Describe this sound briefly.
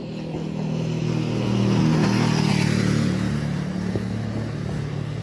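A motor vehicle's engine running.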